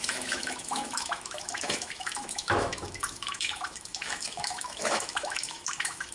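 Hot water trickling and dripping from a pistol barrel standing in a cup in a stainless steel sink as the pour ends, with scattered small clicks of handling and one sharp knock about two and a half seconds in.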